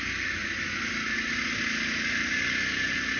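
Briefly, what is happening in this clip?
ATV engine running while riding a rough dirt trail, its pitch rising and falling again and again with the throttle, over a steady hiss.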